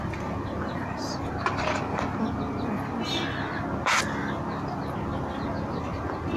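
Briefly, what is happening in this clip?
Knife slicing fresh red chilli peppers held in the hand over a metal bowl, with a few scattered sharp clicks over steady outdoor background noise.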